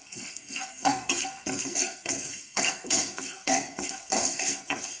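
Metal spoon scraping and clinking against a stainless steel pan, stirring chopped chillies, garlic and spices frying in a little oil. Quick repeated strokes, about two to three a second, begin about a second in.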